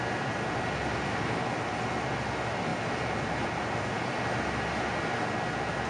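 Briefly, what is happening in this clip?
Belt-driven General Electric generator and water-turbine pulley running at full capacity. It gives a loud, steady machine noise with a thin, constant high whine over it.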